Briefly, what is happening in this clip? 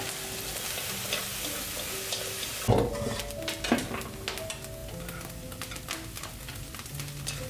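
Food sizzling in a hot frying pan while it is stirred, with frequent clicks and scrapes of a utensil against the pan.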